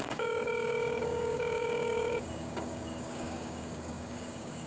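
Telephone ringback heard over the line while a call rings out: a click, then one steady ring tone lasting about two seconds, over faint line hiss.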